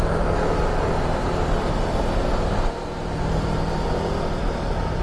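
Yamaha NMAX 155 scooter's single-cylinder engine running steadily under way, with wind and road noise over it. The sound dips briefly about three seconds in.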